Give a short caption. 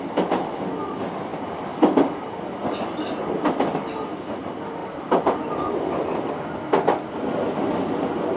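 Hankyu electric commuter train running, heard from inside at the front. The wheels clack over rail joints and points at irregular intervals, with a few brief squeals from the wheels.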